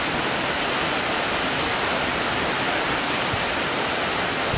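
Fast-flowing river water rushing through a rocky canyon, a steady even rush, with a couple of brief low bumps on the microphone near the end.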